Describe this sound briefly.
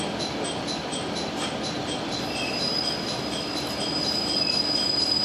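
Cabin noise of a KiHa 110 series diesel railcar: a steady rumble of wheels on rail and running gear.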